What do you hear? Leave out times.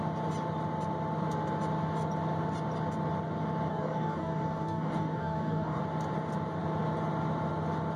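Tractor engine running steadily under load while pulling a planter, heard from inside the cab as a constant drone with a steady whine on top.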